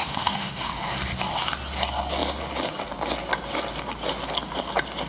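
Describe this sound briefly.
Crisp meringue cookies being bitten and chewed, a dense run of sharp crunches and crackles, heard as an ASMR eating recording played back through a device speaker.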